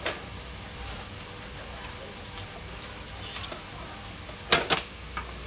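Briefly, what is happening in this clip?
Sharp clicks and knocks of an HP LaserJet 1010's plastic housing being handled and pried apart with a screwdriver.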